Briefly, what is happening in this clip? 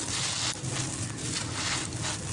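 Hands scooping and crumbling dry, gritty soil mixed with fine gravel: a continual grainy hiss and crunch as the grains pour and trickle through the fingers, with two sharp clicks along the way.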